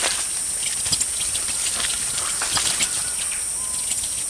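Jungle ambience: a steady high hiss with scattered small ticks, and a couple of short faint whistled bird notes near the end.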